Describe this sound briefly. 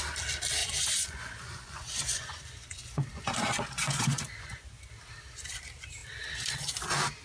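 Scraping, rubbing and a few light knocks against a plastic bin, scattered and irregular.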